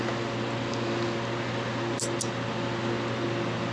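Two quick snips of hair-cutting scissors about halfway through, a fifth of a second apart, as the scissors point cut into the fringe, over a steady low room hum.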